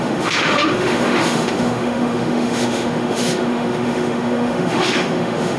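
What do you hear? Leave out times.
Ragdoll kittens playing on a wooden floor: scattered light knocks and rustles.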